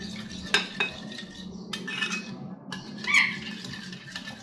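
A metal spoon stirring a thick yogurt marinade in a glass bowl, scraping and clinking against the glass, with a couple of sharp clinks in the first second. A steady low hum runs underneath.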